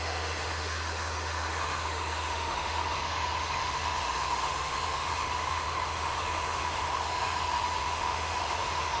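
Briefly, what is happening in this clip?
Steady engine idling from radio-controlled construction models: a low, even hum.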